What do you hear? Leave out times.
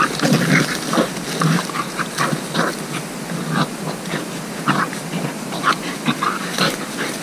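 A timber wolf and a Malinois dog play-fighting.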